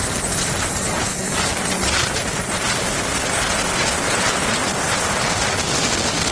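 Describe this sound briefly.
Coastguard rescue helicopter hovering low overhead, its rotor wash buffeting the microphone in a loud, steady rush.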